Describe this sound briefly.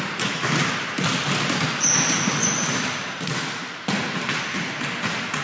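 Basketballs dribbled rapidly and continuously on a hard court floor in a dribbling drill, the bounces coming fast and close together. A few short high squeaks come through now and then.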